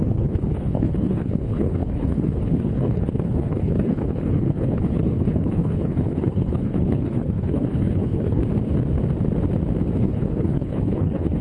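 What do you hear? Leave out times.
A Jeep Rubicon driving along a gravel road, heard from a camera mounted on the hood: a steady low rumble of wind buffeting the microphone mixed with tyre and engine noise.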